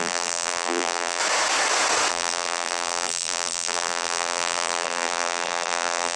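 Ghost box (spirit box) sweeping radio stations: a steady wash of static hiss with a few brief, chopped fragments of sound breaking through, listened to for a spirit's answer to a question.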